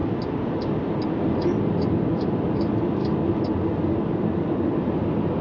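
Steady road and wind noise inside the cabin of a Maxus e-Deliver 7 electric van cruising at about 120 km/h. Over it the turn-signal indicator ticks about two and a half times a second for a lane change, stopping about three and a half seconds in.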